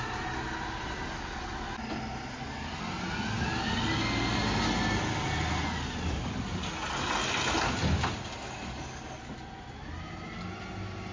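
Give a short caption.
Dennis Elite 6 refuse truck at work: the bin lifters tip wheelie bins of cans, plastics and glass into the rear over a steady hum, with several sharp clattering knocks.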